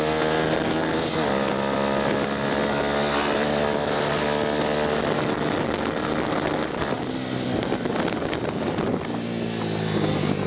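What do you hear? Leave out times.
Honda CBR250R single-cylinder engine through a Leo Vince LV One Evo II aftermarket exhaust, accelerating while ridden.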